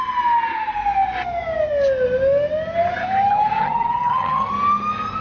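London Fire Brigade fire engine siren sounding a slow wail. The pitch falls steadily to its lowest about two seconds in, then climbs slowly back up, over a low vehicle rumble.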